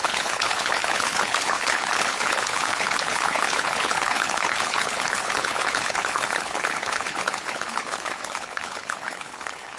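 Audience applauding, starting at once and slowly dying away near the end.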